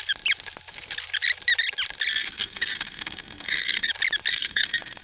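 Chef's knife chopping a bar of dark chocolate on a wooden cutting board: irregular knocks of the blade on the board mixed with squeaky, crunchy scraping as the chocolate breaks into shavings.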